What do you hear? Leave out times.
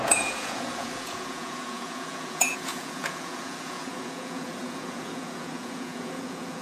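Making a mug of tea: a mug, milk bottle and utensils clinking and knocking on a countertop, with water running.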